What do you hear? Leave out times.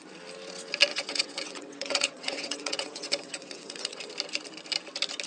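A toothbrush scrubbing a black plastic MacBook lid in a tub of water: fast, scratchy bristle strokes with splashing and dripping.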